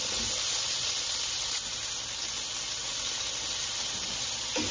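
Sliced onions and bell peppers sizzling in a frying pan: a steady hiss over a low rumble, with one sharp knock near the end.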